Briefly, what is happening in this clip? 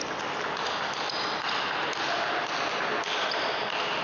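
Table tennis rally.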